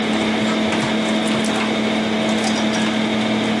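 Steady low room noise with a hum, with a few faint light ticks and rustles of computer power-supply cables being handled and moved by hand.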